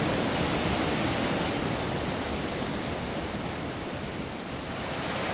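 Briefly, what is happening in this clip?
Waterfall pouring down stepped rock ledges: a steady, even rush of falling water.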